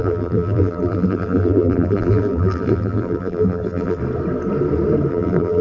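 Muffled underwater pool noise recorded beneath the surface: a dense, steady rumble and churn of water stirred by swimmers' fins, with a few faint clicks.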